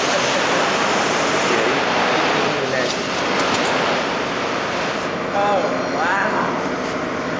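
Steady rushing noise of print-shop machinery running, with a laugh at the start and faint voices about five and a half seconds in.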